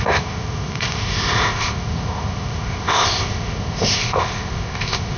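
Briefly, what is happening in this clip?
Tarot cards being slid off one pile and laid onto another: soft rubbing swishes of card stock with a handful of light clicks and taps of card edges.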